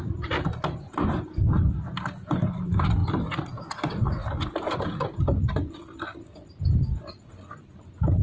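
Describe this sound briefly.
Pigeons being handled into a cardboard box on a wooden-slatted shelf: irregular scuffs, scrapes and sharp knocks against cardboard and wood, many in quick succession.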